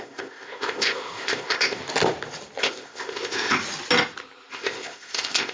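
A taped cardboard box being opened by hand: a blade scraping and cutting through the tape and cardboard, then a sheet of paper rustling as it is pulled out. It comes as short, scattered scrapes and rustles with small clicks.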